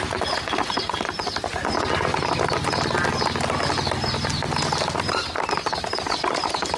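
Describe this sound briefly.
Ducklings pecking feed and water from the bottom of a plastic basin: rapid, irregular taps of their bills on the plastic, with high peeping calls repeating throughout.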